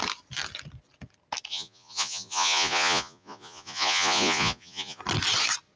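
The plastic cellophane wrapper of a Panini Prizm cello pack of trading cards being torn open and crinkled in several rustling bursts, which stop about a second before the end.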